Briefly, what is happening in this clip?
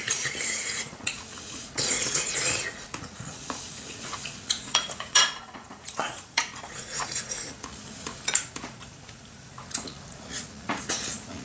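Chopsticks and a spoon clicking and scraping against ceramic bowls and a stew pot during a meal, in many short taps.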